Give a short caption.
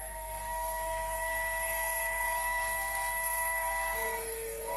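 Steam locomotive standing with a steady hiss of steam.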